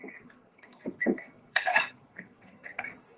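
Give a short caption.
Fork beating eggs and cheese in a bowl.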